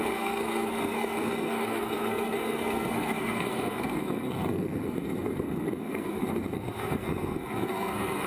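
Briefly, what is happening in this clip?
Tricopter's electric motors and propellers droning, heard through the onboard camera's microphone, the pitch shifting as the throttle changes.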